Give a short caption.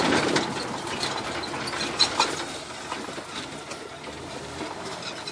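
Safari vehicle rattling and knocking as it drives along a rough dirt track, its engine and body noise fading as it slows. Scattered sharp knocks sound over it.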